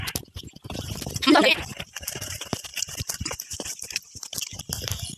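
Footsteps crunching along a gravel and dirt path at walking pace, an uneven run of short knocks, with a brief voice about one and a half seconds in.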